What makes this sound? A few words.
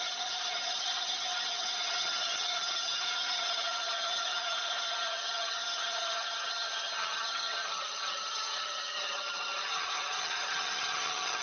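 circular saw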